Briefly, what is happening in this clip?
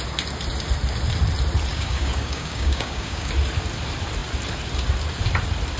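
Steady rain falling on wet pavement and foliage, an even hiss with scattered sharp drops ticking through it.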